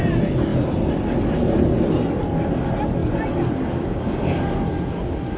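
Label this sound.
engine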